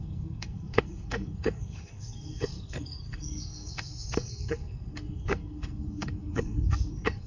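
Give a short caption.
Bolo knife chopping and paring a latundan banana sucker's corm.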